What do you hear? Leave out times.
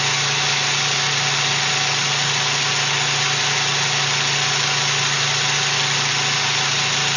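Line-boring equipment running steadily, a constant machine hum with no change in pitch or level.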